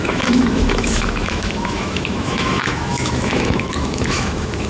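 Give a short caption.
Close-miked biting and chewing of a fresh fig, with sharp little clicks and crunches scattered irregularly through it.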